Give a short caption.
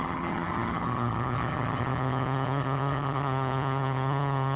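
Paramotor trike's engine and propeller running in flight.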